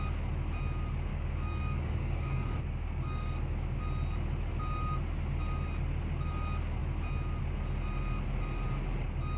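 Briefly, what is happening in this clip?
Heavy diesel earthmoving machinery running steadily.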